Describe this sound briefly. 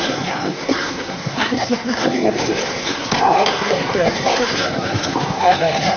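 Voices of several riders talking and calling out some way off, over a steady hiss.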